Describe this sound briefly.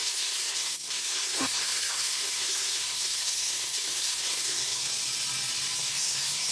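Plasma cutter cutting through the thin steel of an air compressor tank with a steady, loud hiss.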